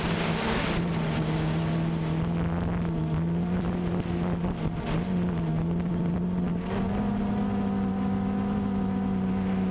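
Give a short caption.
DJI Phantom 2 quadcopter's motors and propellers buzzing steadily in flight, heard from the camera mounted on it, with wind buffeting the microphone.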